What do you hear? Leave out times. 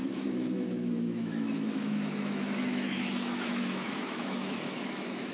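A motor vehicle engine running close by.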